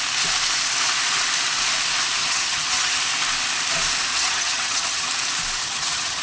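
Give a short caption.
Thinly sliced marinated Dall sheep meat sizzling and frying in a hot oiled wok, stirred and turned with a silicone spatula.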